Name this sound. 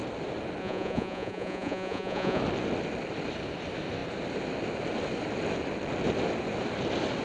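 wind noise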